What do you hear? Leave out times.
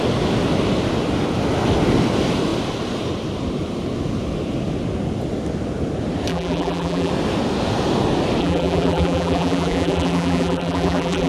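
Ocean surf breaking and washing up the sand in a steady wash, with wind buffeting the microphone.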